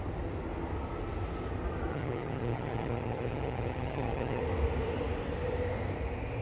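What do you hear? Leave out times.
Toei 5500 series subway car heard from inside.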